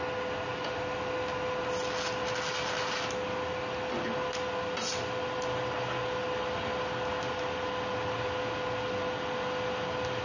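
Manual argon (TIG) welding arc from a MultiPro MMA 120 G-KRK inverter welder being struck: irregular crackling and a few sharp snaps from about one and a half to five seconds in, over a steady electrical hum.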